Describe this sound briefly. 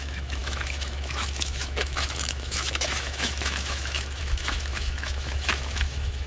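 Mustard green plants being pulled up by the roots from a pot by a plastic-gloved hand.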